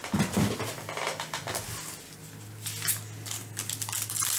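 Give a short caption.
Foil trading-card pack wrappers crinkling and tearing as a hobby box is opened and a pack is ripped open.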